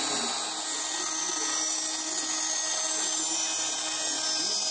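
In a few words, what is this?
CNC router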